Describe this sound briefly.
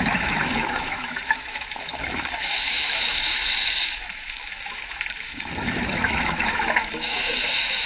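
Scuba diver breathing through a regulator.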